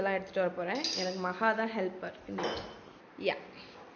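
Glass measuring jug clinking and knocking on a countertop under a voice. There is a short scraping swish a little past halfway and a single sharp knock near the end.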